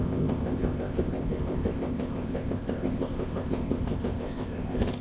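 Steady low machine hum and rumble, with one short click about four and a half seconds in.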